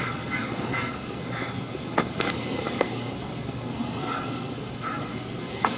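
A crow cawing four times in quick succession, then twice more a few seconds later. Sharp clicks cut through, the loudest about two seconds in and near the end.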